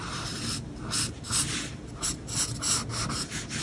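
Charcoal pencil scratching on paper in a series of short, faint drawing strokes, about three a second.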